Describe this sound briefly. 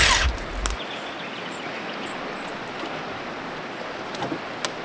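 Dry wood knocking, cracking and scraping as sticks and branches are pulled from a pile of dead timber and gathered for firewood.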